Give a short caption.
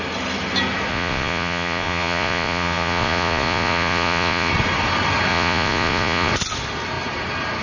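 Steady running noise of factory machinery.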